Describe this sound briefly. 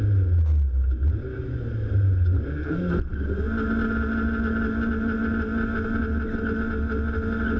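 Integra four-cylinder engine revving hard during a burnout.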